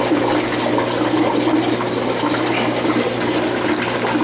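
Reef aquarium water circulating, a steady rush and splash of moving water with a low steady hum beneath it.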